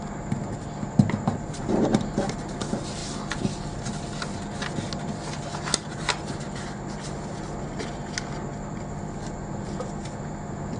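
A sheet of A4 printer paper being folded and its creases pressed down by fingers on a table: scattered soft crinkles, taps and rustles, busiest in the first half, over a steady background hum.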